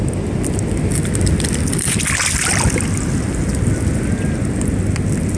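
Steady low rumble of water and handling noise on the microphone, with a brief louder rush of water with crackles a little over one and a half seconds in.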